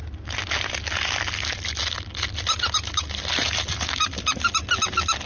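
A plush dog squeaky toy squeezed again and again, giving two runs of quick, high squeaks: a short run about halfway in and a longer one near the end.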